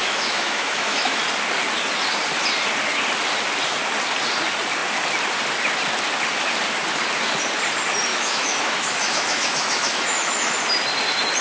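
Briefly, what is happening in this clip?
Steady hiss of a shallow rocky stream running.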